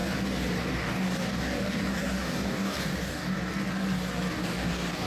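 Race car engines running at speed, a steady loud drone.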